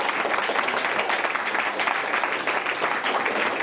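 Audience applauding steadily, a dense run of many hands clapping.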